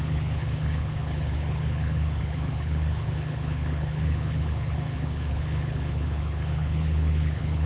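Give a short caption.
2012 BMW E92 M3's S65 4.0-litre V8 idling steadily with the bonnet open, the cold engine warming up after being started for the first time in six months.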